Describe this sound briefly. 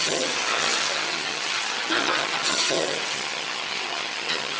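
Metal serving spoons and tongs clinking and scraping against stainless steel food pans at a restaurant serving line, in short scattered clatters over a steady background hiss of kitchen noise.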